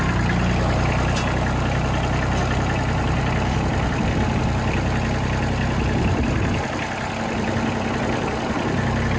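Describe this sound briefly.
Kioti CK25 tractor's three-cylinder diesel engine idling steadily, heard up close over the open engine bay, on a test run after its oil cooler was replaced.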